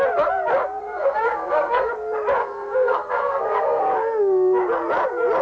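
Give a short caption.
A chorus of sled dogs howling together: many overlapping howls rising and falling.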